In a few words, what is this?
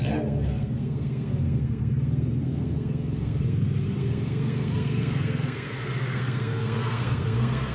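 car engine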